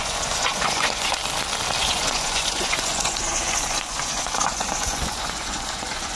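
Small fish frying in hot oil in an iron kadai: a steady sizzle with scattered crackles and pops, cutting off suddenly near the end.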